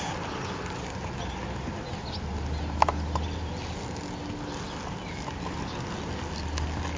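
A saddled horse walking on soft dirt, its hoofbeats muffled, with a couple of sharp clicks about two and a half seconds in.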